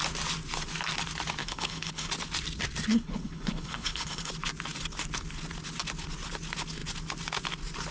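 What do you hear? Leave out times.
US dollar bills being counted by hand: soft, crisp paper rustles and flicks, one after another at an irregular pace, as notes are peeled off a stack.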